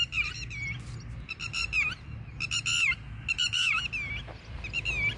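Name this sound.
lapwing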